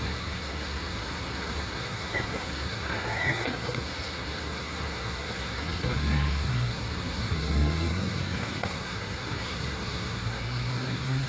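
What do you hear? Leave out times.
Scattered small metallic clicks and clinks of a jackhammer chisel bit being handled.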